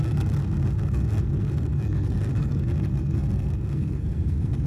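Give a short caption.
Boeing 777-300 airliner cabin noise in the climb after take-off: a loud, steady low rumble of jet engines and airflow.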